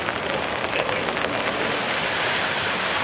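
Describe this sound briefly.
Steady hiss of rain falling on floodwater.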